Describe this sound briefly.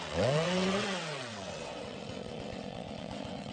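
Gasoline chainsaw being revved over and over.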